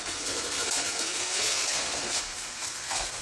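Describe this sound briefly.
Battery-powered plastic toy trains running along plastic track, a continuous clicking, rattling clatter of motor gears and wheels on the rails.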